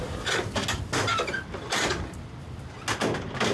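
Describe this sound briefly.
Irregular knocks and metal clanks in a livestock trailer as a pig is loaded, its gates and partitions banging.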